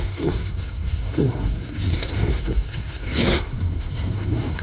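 Berkshire piglets foraging in dry leaf litter, crunching acorns and grunting softly, with one short, louder squeal about two-thirds of the way through.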